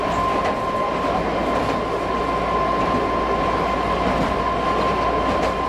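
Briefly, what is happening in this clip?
Manyosen tram running along the track, heard from inside the car: a steady rolling rumble with a held whine throughout most of it, and now and then a click from the wheels over the rail.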